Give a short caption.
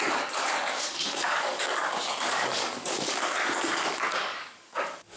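A small toy ball rolling and bouncing along a wooden floor as a kitten bats it, in two long clattering runs of quick ticks with quieter scattered taps between.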